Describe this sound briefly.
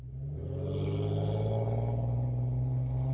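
Vehicle engine running under steady throttle.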